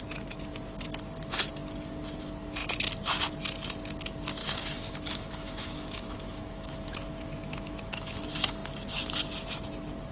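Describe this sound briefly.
Scissors snipping through folded paper, short crisp cuts in irregular runs with brief pauses between them.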